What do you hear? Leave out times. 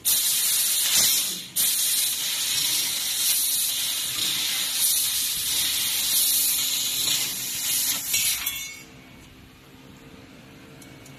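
Fiber laser tube cutting machine cutting galvanized square pipe.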